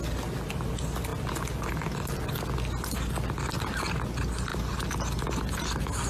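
A white long-haired cat nibbling and chewing at a croissant: a run of small crisp crackles and clicks from the flaky pastry, over a low steady hum.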